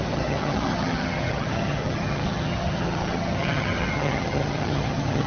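Steady background noise of an indoor shopping mall, an even hum with faint indistinct sounds in it.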